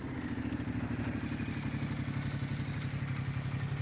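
Ducati Multistrada 1260 Enduro's 1262 cc L-twin engine idling steadily in neutral, with an even, lumpy pulse to its beat.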